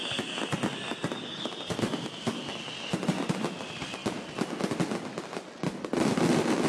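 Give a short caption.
Aerial fireworks display: a rapid, dense barrage of bangs and crackles as shells burst overhead.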